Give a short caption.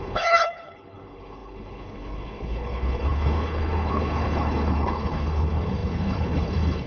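Trains passing through stations and sounding their horns, in several short clips that cut abruptly from one to the next.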